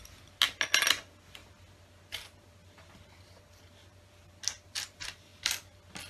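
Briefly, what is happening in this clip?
Small plastic LEGO pieces clicking and clattering against each other and the table as they are picked out and pressed into place.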